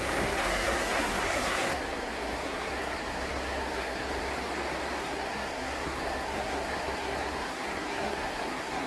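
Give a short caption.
Shallow river water rushing over a gravel and stone bed.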